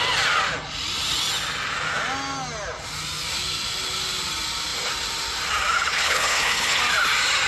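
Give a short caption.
Electric drive motors and plastic-and-metal gearboxes of a Huina radio-controlled construction model whining and grinding. The whine comes in short runs, its pitch rising and falling as the motors speed up and slow down.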